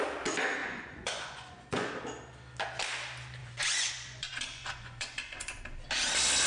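Clicks and knocks of a cordless power tool being handled and its dead battery swapped, then near the end the tool runs steadily for about a second, the loudest sound, tightening an exhaust manifold bolt.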